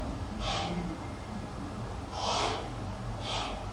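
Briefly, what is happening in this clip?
A person breathing out sharply through the nose or mouth close to the microphone, four short breaths over a low steady hum, the third the loudest.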